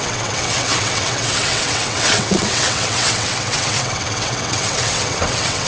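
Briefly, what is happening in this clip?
Restaurant kitchen noise.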